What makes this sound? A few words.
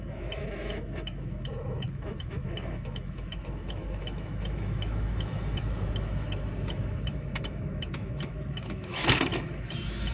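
car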